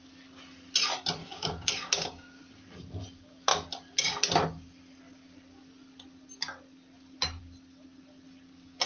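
A metal spoon scraping and clinking against a metal kadhai in a string of short scrapes as thick cooked curry is scooped out of the pan. A steady low hum runs underneath.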